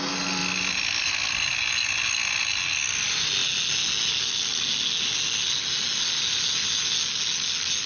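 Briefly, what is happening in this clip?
Steel being ground by power tools.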